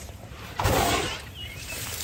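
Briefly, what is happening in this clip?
African elephant dust-bathing.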